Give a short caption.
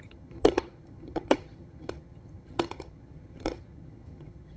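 Close-miked chewing of medium-hard edible clay.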